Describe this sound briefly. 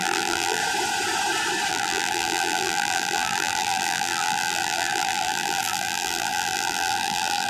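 Tractor-driven flour mill (atta chakki) running, a steady rushing grind.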